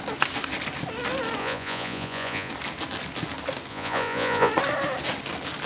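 Eleven-day-old cocker spaniel puppies whining while they nurse. There are two wavering squeals: a short one about half a second in and a louder one around three and a half seconds in.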